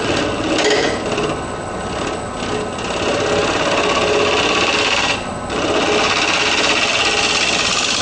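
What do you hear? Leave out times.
Bowl scraper cutting the inside bottom of a natural edge bowl spinning on a wood lathe, leveling the surface: a steady scraping hiss of shavings coming off.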